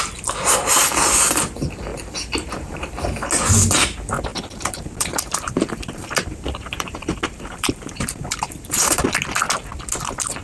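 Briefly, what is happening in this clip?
Open-mouthed chewing and lip-smacking while eating chicken and rice in gravy by hand: a dense, irregular run of short wet clicks and smacks.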